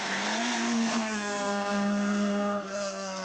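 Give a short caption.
Talbot Samba Rallye rally car's four-cylinder engine held at high revs as the car comes up and passes.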